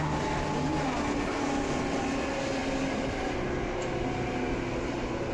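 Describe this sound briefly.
Tobu 9000 series electric train running, heard from aboard. Its motor tones slide slowly down in pitch as the train slows.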